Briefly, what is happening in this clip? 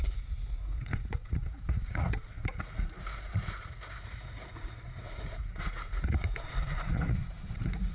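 Snowboard sliding and scraping over snow, with frequent sharp knocks and thumps.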